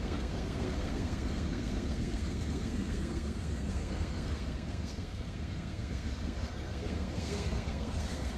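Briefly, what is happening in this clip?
Cars of a mixed freight train (tank cars, gondolas, hoppers) rolling past close by: a steady, loud noise of steel wheels running on the rails.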